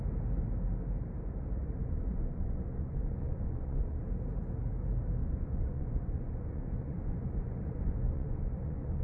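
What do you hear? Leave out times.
Steady low rumble of a car driving on an open road, heard from inside the cabin.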